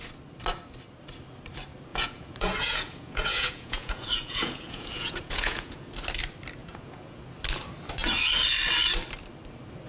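Knife blade scraping across a wooden cutting board, clearing seeds off a roasted poblano pepper: a string of short, irregular scrapes with a longer one near the end.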